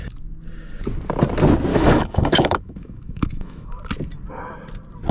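Metal jangling and clicking as pliers work a crankbait's treble hooks out of a bass's mouth: irregular sharp clicks and a few short rattling bursts.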